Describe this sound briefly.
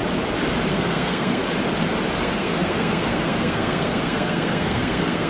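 Waterfall pouring into a rocky plunge pool, a steady rushing of water.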